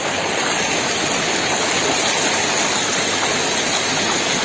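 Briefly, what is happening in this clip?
A fast, shallow river rushing over boulders and through small white-water rapids: a steady, unbroken rush of water.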